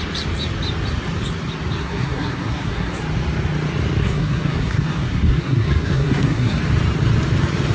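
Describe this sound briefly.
Steady low rumble of outdoor background noise.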